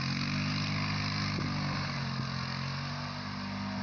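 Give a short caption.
ATV engine running as the machine mows through tall weeds.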